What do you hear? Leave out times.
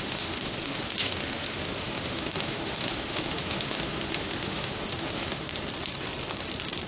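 A Christmas tree burning on an open burn pile.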